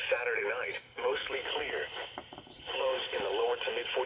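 A voice reading a weather forecast over a radio, sounding narrow and thin as a radio broadcast does, with short pauses between phrases.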